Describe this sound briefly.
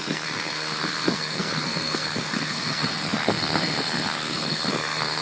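Align T-Rex 600 Pro radio-controlled helicopter flying.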